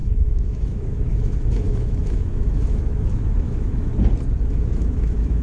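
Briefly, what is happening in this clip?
Wind rushing over the camera microphone on a moving bicycle, a loud steady low rumble, with light clicks and rattles from the bike scattered through it.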